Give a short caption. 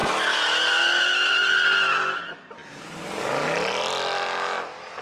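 Cars launching hard out of a car meet one after another.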